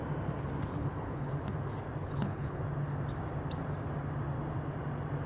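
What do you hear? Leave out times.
Chicken egg incubator running with a steady low hum.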